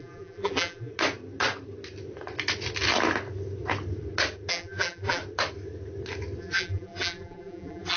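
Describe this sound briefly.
Plastic toy fruit and vegetable pieces and a plastic cutting board clicking and knocking as they are picked up, set down and tapped together on a tabletop, in irregular single taps over a low steady hum.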